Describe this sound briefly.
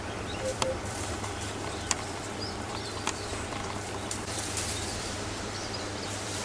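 Outdoor bush ambience: faint, short bird calls and chirps over a steady low hum.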